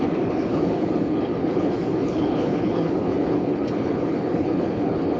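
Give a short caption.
Steady cabin noise of an airliner in flight, the even rush of engines and airflow heard from a window seat.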